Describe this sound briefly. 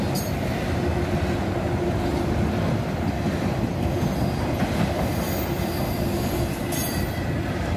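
Freight train of autorack cars rolling past: a steady rumble of steel wheels on rail, with thin wheel squeal at times and occasional sharp clicks and clanks.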